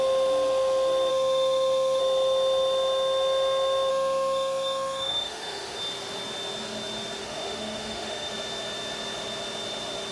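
Trim router spindle on a home-built CNC machine whining steadily alongside a shop vacuum running for dust collection. About halfway through, the router's whine stops and the level drops, leaving the vacuum running on its own.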